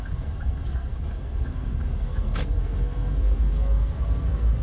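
Cabin sound of a 2018 Toyota Avanza 1.3 G's 1300cc dual VVT-i four-cylinder engine pulling at low speed: a low rumble that grows gradually louder, with a faint rising whine in the second half. A light regular ticking, about three a second, stops about halfway through, and a single click follows.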